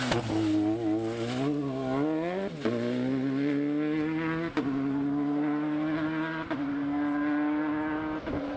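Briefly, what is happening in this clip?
Rally car engines driven hard, one car after another. First a Citroën DS3 rally car accelerates, its engine note climbing and dropping back at each gear change.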